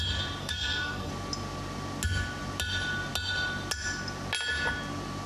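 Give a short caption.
Hand hammer striking a hot mild-steel bar laid over a hardy on the anvil to cut off its surplus end: about eight sharp, ringing metal blows in uneven groups, each with a bell-like ring from the anvil.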